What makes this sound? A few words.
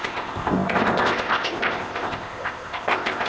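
clatter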